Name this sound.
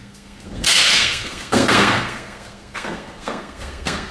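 staple gun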